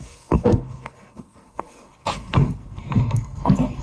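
Handling knocks and thumps: a desk drawer shut with two sharp knocks about half a second in, then a run of duller bumps as the phone camera is moved and set back up on the desk.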